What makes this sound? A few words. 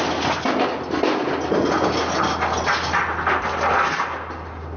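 metal chain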